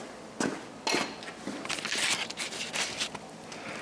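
Hydraulic engine hoist being jacked up with a chain hung on the tractor's front bolster: a few light metallic clinks and knocks from the chain and steel parts, spaced irregularly.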